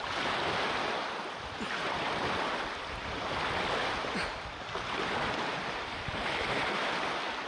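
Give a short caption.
Surf washing onto the beach, with wind on the microphone.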